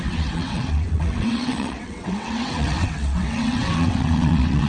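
Off-road 4x4 race vehicle's engine revved in three quick rising blips, then held at a steady high pitch on the rev limiter, over a heavy low exhaust rumble.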